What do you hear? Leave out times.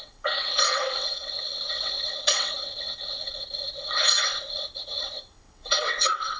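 Ghost box (spirit box) sweeping through radio stations.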